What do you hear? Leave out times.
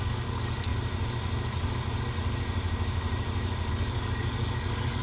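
Moskvich 2140's UZAM-412 inline-four engine idling steadily as it warms up, running without the choke.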